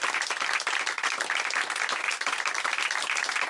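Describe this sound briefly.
Audience applauding, many hands clapping in a steady, unbroken stream.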